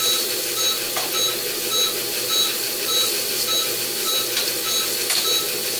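Patient vital signs monitor beeping once per heartbeat, a short high beep a little under twice a second, following the anesthetized cat's heart rate of just over 100 per minute. A few faint clicks can be heard alongside.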